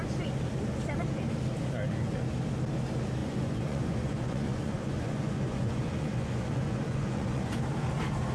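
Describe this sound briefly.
Road traffic on a busy wet street: a steady low rumble.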